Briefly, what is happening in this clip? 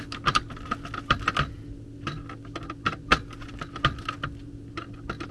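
Screwdriver turning the small terminal screws on an HVAC zone control board's wire terminal strip: rapid, irregular small metallic clicks and ticks, over a steady low hum.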